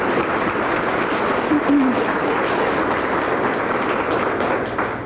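Audience applauding, a dense steady patter of hand claps that fades away near the end.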